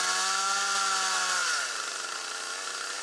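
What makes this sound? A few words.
chainsaw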